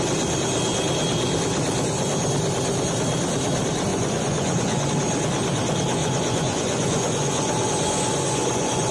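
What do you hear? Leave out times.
Robinson R66 helicopter's Rolls-Royce RR300 turbine engine running on the ground: a loud, steady rush with a high, steady whine.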